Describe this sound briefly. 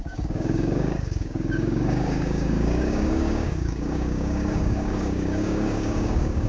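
1985 Honda ATC 125 three-wheeler's small four-stroke single-cylinder engine running under way.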